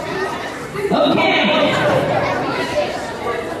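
Indistinct talking and chatter from a group of people, with no clear words.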